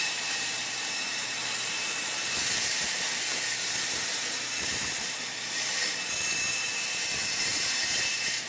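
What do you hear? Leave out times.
Bench-mounted circular saw running steadily with a high whine as thin wood strips are ripped along the fence.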